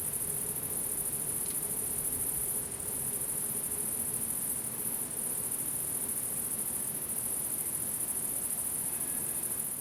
Recorded near a farmhouse with crickets in the garden. In the distance you can sometimes hear cars from a road.
Recorded in Gasel, Switzerland.